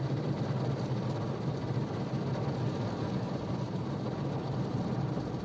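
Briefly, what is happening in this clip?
Automatic car wash heard from inside the car: water jets pour over the windshield and body against the steady running of the wash machine.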